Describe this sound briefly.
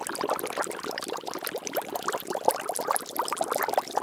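Water splashing and bubbling: a steady, dense stream of tiny pops and splashes.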